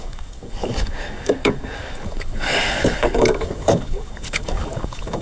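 Sounds aboard a small fishing boat at sea: scattered sharp knocks and handling clatter, a short rush of water about two and a half seconds in, and a low rumble underneath.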